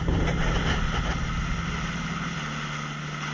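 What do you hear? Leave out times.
Outboard motor of an inflatable rubber boat running steadily under way, with water and wind rushing past. A single sharp thump.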